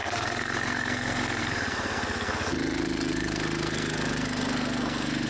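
Bashan 250 quad bike's engine running, its speed changing in steps a few times, and louder from about three seconds in.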